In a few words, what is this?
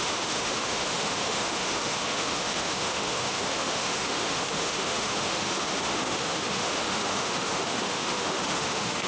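rain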